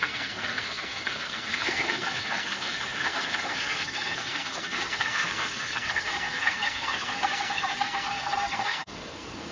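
Whole chickens deep-frying in a pan of hot oil: a steady, dense crackling sizzle. It cuts off suddenly near the end, giving way to a quieter steady background hiss.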